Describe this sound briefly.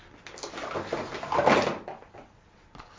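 Plastic bag and product packaging crinkling and rustling in irregular spells as used-up items are rummaged through and pulled out.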